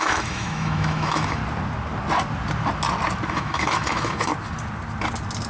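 Hard plastic fishing lures clicking and clattering against each other as a hand sorts through a box of them: a sharp clack just after the start, then lighter irregular knocks about once a second.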